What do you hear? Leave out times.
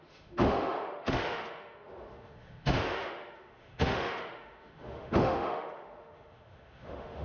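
A 9mm AR-15-pattern carbine with a Foxtrot Mike FM-9 upper firing single shots at an uneven pace, about six sharp reports. Each one rings on in the echo of an indoor concrete range.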